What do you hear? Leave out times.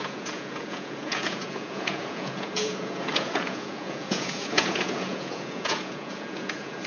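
Konica Minolta bizhub C550 colour copier running with a steady hum. Over it come frequent sharp clicks, knocks and paper rustles as the z-folded printed sheets are handled and leafed through.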